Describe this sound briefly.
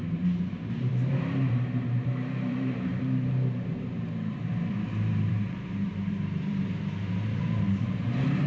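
Lamborghini Aventador S's V12 engine running at low speed inside a concrete underground car park.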